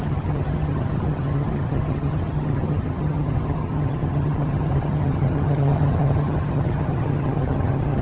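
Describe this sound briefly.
Heavy vehicle engine running with a steady low rumble.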